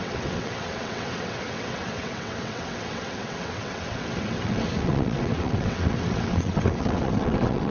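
Wind buffeting an outdoor microphone: a steady rushing noise with gusty low rumble, growing stronger about four seconds in.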